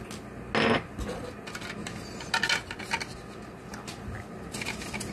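Light knocks and clatters of a small screwdriver and plastic kit parts being handled and set down on a wooden desk: one sharp knock about half a second in, a quick run of clicks near three seconds, and faint ticks near the end.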